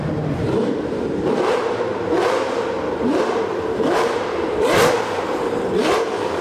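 Pagani Zonda's V12 engine revved in a series of about seven sharp blips, each rising quickly in pitch, under a second apart. The loudest comes about four and a half seconds in, and all of it echoes inside a road tunnel.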